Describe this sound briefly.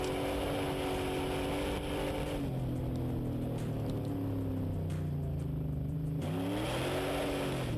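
2000 Dodge Dakota's 4.7L Magnum V8 through a stainless dual catback exhaust with a Full Boar muffler, pulling as the truck drives.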